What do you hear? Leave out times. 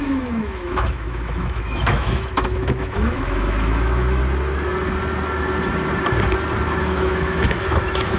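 John Deere 310E backhoe's diesel engine running steadily under working load. A steady whine over it dips and recovers in pitch several times, with occasional sharp knocks and clanks.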